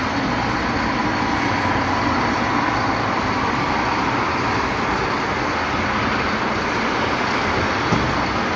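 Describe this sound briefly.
Rotopress garbage truck running steadily as bulky waste is loaded into its rear hopper.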